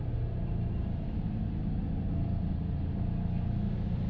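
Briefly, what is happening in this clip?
Polaris Ranger 1000 side-by-side's engine running steadily while driving, with a deep, even drone and a little rise and fall in revs.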